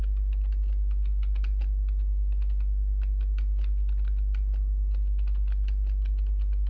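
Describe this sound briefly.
Typing on a computer keyboard: a run of irregular key clicks over a steady low hum.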